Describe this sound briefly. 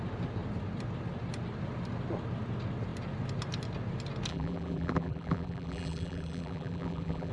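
A steady low mechanical hum and rumble, with scattered faint clicks of a hand ratchet working at fuel-rail bolts on a 6.0 Powerstroke diesel.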